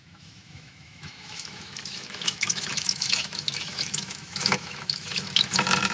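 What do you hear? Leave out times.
Tap water running into a sink and splashing through a clogged water strainer's mesh screen as it is rinsed clean of debris.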